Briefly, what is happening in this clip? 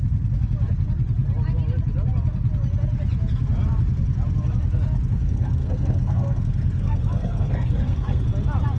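Off-road vehicle engine idling steadily, a continuous low rumble, with several people talking over it.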